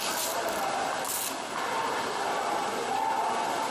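Indoor swimming-pool hall ambience with faint, indistinct voices, and two brief hissing rustles about a quarter of a second and a second and a quarter in.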